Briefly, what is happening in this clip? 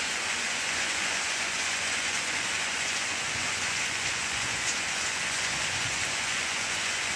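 Steady rain falling on the broad leaves of banana plants.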